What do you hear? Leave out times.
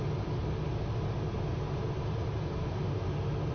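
Cabin noise of a Cessna P210 Silver Eagle's Rolls-Royce turboprop engine and propeller, heard inside the cockpit as a loud, steady, deep drone while the aircraft rolls along the ground. It does not change.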